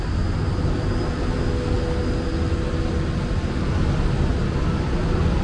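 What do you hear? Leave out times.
Steady low rumble of distant city traffic, with a faint even machine hum running through it.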